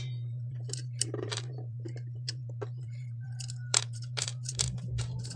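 Irregular sharp clicks and taps of hands handling a ceiling fan's wound stator and plastic motor housing, over a steady low hum.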